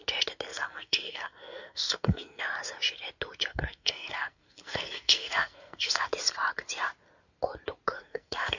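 A woman reading aloud in a hoarse whisper, her voice almost gone from severe laryngitis.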